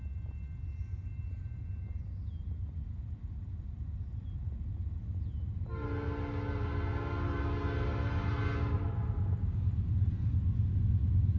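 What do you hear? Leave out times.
Train horn sounding the grade-crossing signal: two long blasts, one short and one long. Under it the locomotive's low rumble grows louder as the train approaches.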